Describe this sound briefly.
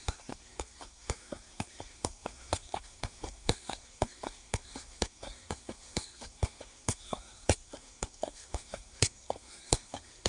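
A football being juggled keepy-uppy style.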